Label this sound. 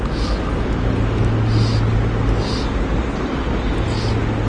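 river water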